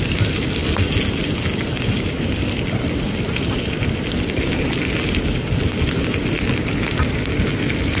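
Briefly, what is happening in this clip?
Thick bone-in beef steak sizzling on a fire-heated stone slab, with a wood fire crackling beneath in scattered sharp pops.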